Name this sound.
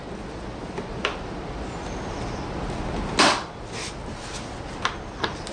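plastic clip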